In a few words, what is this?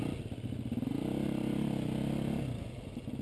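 dirt bike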